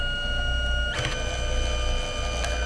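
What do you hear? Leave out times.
Canon Selphy CP1300 dye-sublimation photo printer printing.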